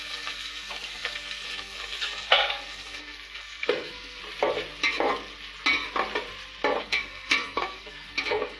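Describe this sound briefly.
Chopped onion and curry leaves sizzling in hot oil in a metal pot on a low flame.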